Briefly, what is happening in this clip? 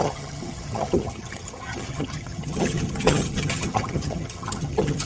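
Wind rumbling on the microphone and water lapping at the hull of a small fishing boat, with scattered light clicks and knocks.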